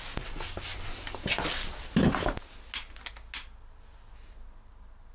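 Rustling and knocking of plastic-wrapped cardboard boxes being handled, with a heavier thump about two seconds in. Then two sharp clicks of a long-necked utility lighter being sparked to light an incense stick.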